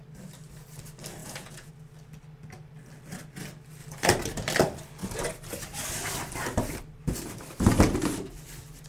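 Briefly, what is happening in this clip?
A box cutter slicing through the packing tape on a cardboard shipping case, with cardboard scraping and rustling and several sharp knocks as the boxes inside are handled and lifted out.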